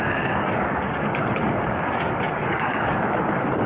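Steady running noise of a portable air compressor's engine, with scattered small clicks and rattles over it.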